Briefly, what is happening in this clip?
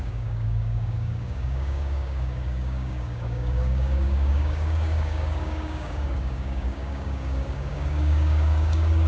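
Engine of a 1985 Toyota Pickup rock crawler revving up and down as it crawls over boulders.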